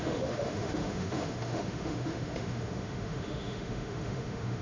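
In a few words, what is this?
frying masala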